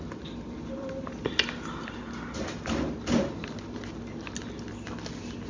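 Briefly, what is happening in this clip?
Close-up eating: a soft mouthful of hamburger, rice and gravy being chewed, with scattered short clicks of a metal fork against a styrofoam container.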